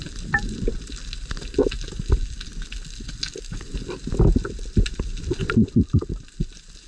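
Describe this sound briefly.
Underwater sound picked up by a camera in its housing: a faint steady crackling, typical of snapping shrimp on a reef. Irregular low thuds and gurgles of water moving against the housing run under it.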